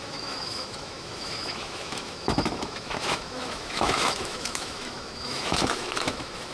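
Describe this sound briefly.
An insect's high, steady trill that breaks off and resumes.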